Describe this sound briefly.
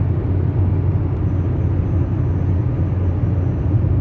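Steady road and engine rumble heard inside a car's cabin while driving along a highway.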